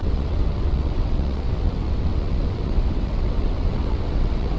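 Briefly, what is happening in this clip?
Steady low rumble of a large car ferry's engines and propellers churning the water as it manoeuvres at its berth.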